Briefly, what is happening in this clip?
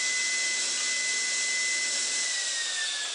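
Bench-mounted circular saw ripping wood into thin strips, a loud steady cutting noise over the blade's whine.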